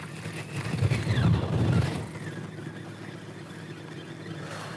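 A boat engine running with a low, steady drone. It grows louder for about a second between one and two seconds in.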